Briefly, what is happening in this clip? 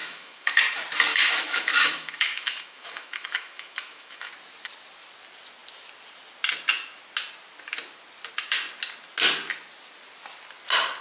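Small plastic parts of a scale model car being handled and pressed together.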